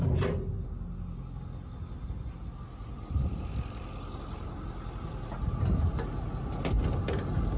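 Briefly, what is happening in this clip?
Ford 6.4 Power Stroke V8 turbodiesel idling steadily.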